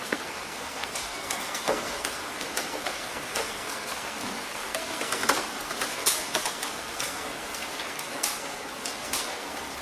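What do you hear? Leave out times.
Steady rain falling: an even hiss.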